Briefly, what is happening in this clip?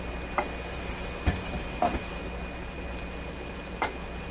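Four short, light clicks and taps.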